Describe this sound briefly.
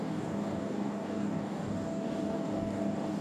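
Passenger ferry's engine running steadily under way, a constant hum with a few held tones, over a steady rushing noise.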